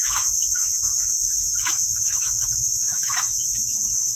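A steady, high-pitched insect drone from the mangrove forest, with soft irregular splashes of the boat's paddles in the water now and then.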